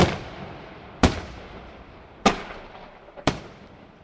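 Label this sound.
fireworks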